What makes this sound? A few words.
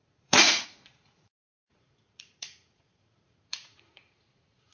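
air pistol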